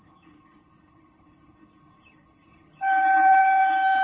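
WAP-4 electric locomotive's horn giving one long, steady, many-toned blast that starts abruptly about two and a half seconds in, after near quiet. It is the warning of an express approaching to run through the station without stopping.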